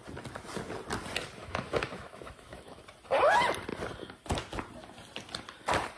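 A clear vinyl mesh zip project bag being handled as fabric is stuffed into it: plastic rustling and crinkling with scattered taps and light thunks. A brief voiced sound comes about halfway through.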